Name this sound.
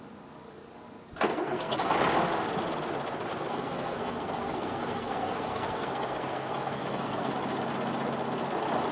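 bus engine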